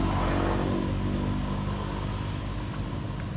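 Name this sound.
vehicle engine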